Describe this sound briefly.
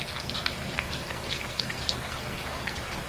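Rain dripping: irregular light ticks of falling drops over a faint steady hiss, with a few sharper drips.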